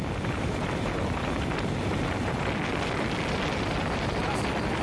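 Steady wind noise buffeting the microphone on a moving motorbike, with the bike's engine and road noise mixed in underneath.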